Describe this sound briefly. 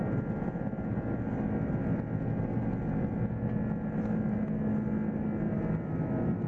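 Airbus A330's Rolls-Royce Trent 700 jet engines at takeoff power, heard from inside the cabin as a steady, loud engine noise with several steady tones, through lift-off and the initial climb.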